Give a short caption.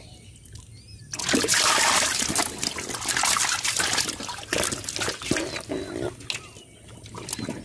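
Muddy water sloshing and splashing in uneven bursts as a hand gropes through a small water-filled hole crowded with catfish.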